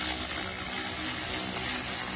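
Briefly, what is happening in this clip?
Pulsed fiber laser cleaner stripping paint from a metal bar: a loud, steady hiss, strongest in the treble, over a low mechanical hum.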